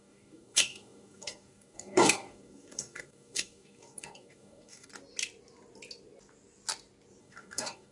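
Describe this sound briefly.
Raw eggs being cracked open by hand one after another, their shells snapping and crunching as they are pulled apart: a quick series of sharp cracks and clicks.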